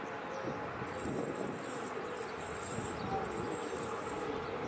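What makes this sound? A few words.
insect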